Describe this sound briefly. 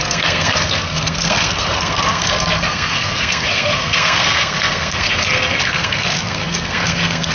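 Battery-powered LEGO trains running on plastic LEGO track: a continuous rattle of many small clicks from wheels running over the track joints, with a thin steady motor whine heard at times.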